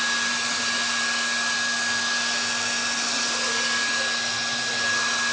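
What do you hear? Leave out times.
Hair dryer running steadily, with a constant whine, blowing on a Persian cat's fur after its bath.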